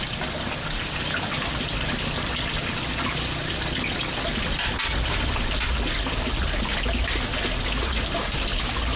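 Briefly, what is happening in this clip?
Water trickling and pouring.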